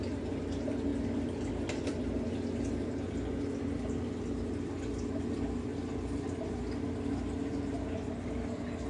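Aquarium pump running with a steady hum, with water trickling in the tank.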